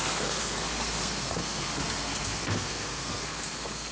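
Steady rain falling, an even hiss, with two faint knocks in its middle.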